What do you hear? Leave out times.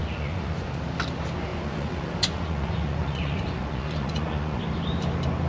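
Small clicks of a hand wire crimper working a connector onto wire ends.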